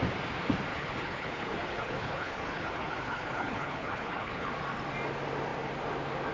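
Steady background hubbub of a large exhibition hall, with two short knocks just under half a second in.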